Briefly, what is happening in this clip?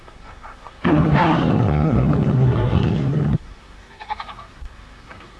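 An explosion on an early-1930s film soundtrack.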